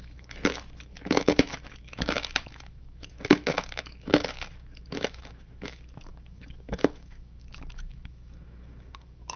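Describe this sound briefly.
Close-up chewing of a candied strawberry, its hard sugar shell crunching and crackling in irregular clicks.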